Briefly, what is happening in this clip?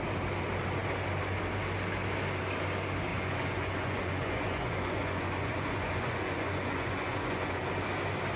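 Rice combine harvester running steadily while cutting and threshing the crop: a constant engine drone with a low hum under the machinery noise.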